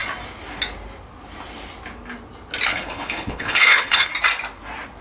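Metal tools and small metal parts clinking and rattling in a few short bursts, busiest about three to four and a half seconds in.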